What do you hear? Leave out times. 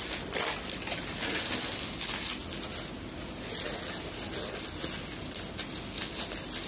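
Paper wrapping rustling and crinkling as a gift is unwrapped by hand, with scattered small crackles.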